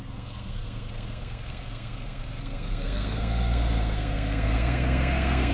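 Diesel engine of a double-decker bus running as the bus drives past, a low rumble that grows louder in the second half as it comes close.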